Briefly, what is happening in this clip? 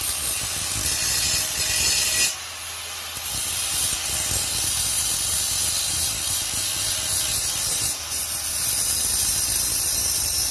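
Steady scraping and rubbing of a hand tool as a part is cleaned up before painting, broken by a few short pauses.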